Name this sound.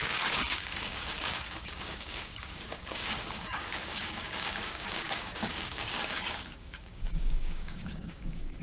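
card wrapper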